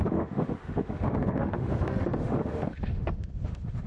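Strong gusty storm wind buffeting the microphone in a loud, continuous low rumble, with a shift in its sound about three seconds in.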